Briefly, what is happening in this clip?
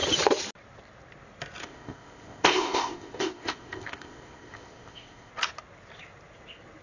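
A knife clicking and scraping against snail shells as they are cut open, with the shells clattering together in a plastic basket.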